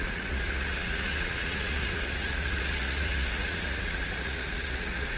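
Kymco Agility 50cc scooter engine idling steadily while the scooter stands still, heard as a low, even drone with a steady hiss over it.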